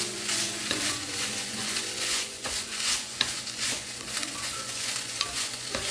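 Dried squid strips coated in gochujang sauce and chili oil sizzle in a stainless steel pan while they are tossed with wooden chopsticks. The hiss swells with each toss, about twice a second, and there are a few light clicks against the pan.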